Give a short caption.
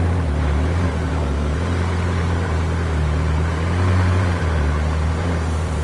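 A vehicle engine running at low revs, its pitch rising and falling slightly several times with light throttle.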